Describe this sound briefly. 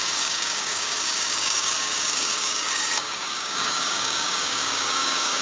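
Large vertical band sawmill blade cutting lengthwise through an old coconut log, a loud, steady, high-pitched sawing noise.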